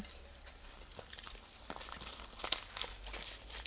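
Dry, crisp nori seaweed sheet crinkling and crackling as it is folded and rolled by hand, with many small sharp crackles and one louder snap a little before three seconds in.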